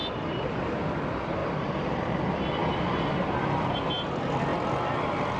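Busy road traffic: a steady din of scooters, motorcycles, auto-rickshaws and cars passing, with a few short high horn beeps.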